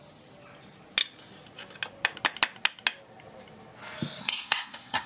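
Metal hand-held flour sifter being filled and worked over a plastic mixing jug: a run of sharp metallic clicks and clinks, then a steady rasping hiss with more clicks near the end as the flour is sifted.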